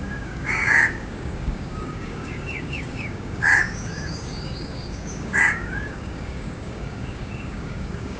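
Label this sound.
crow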